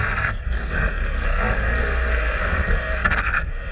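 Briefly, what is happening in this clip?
Onboard sound of a 1/10-scale electric RC touring car at speed, heard from a camera fixed to its chassis: a heavy rumble of vibration and tyre noise with a whine that rises and falls with the throttle. It starts suddenly as the car sets off and drops briefly several times when the throttle is lifted.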